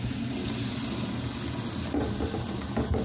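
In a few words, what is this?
water tap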